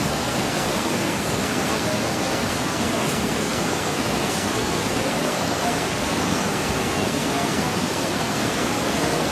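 Steady rush of a fast-flowing river, an even, unbroken noise.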